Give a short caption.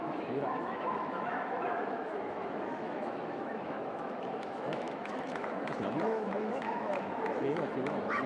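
Dogs barking and yipping over steady crowd chatter.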